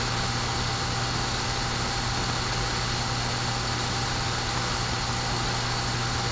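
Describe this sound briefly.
Steady background hum with an even hiss, unchanging throughout, with no distinct event.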